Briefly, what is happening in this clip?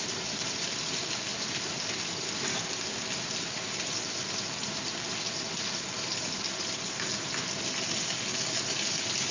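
Chicken pieces browning in hot oil in a stainless steel wok with garlic and spring onion: a steady, even sizzle.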